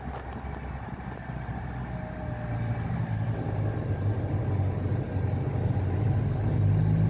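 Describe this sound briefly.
Car engine running with road rumble as the vehicle drives along an unpaved track.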